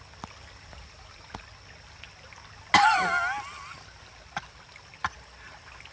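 Shallow creek water trickling steadily. About two and a half seconds in comes a short, loud, wavering vocal sound, and a couple of sharp clicks follow a second or two later.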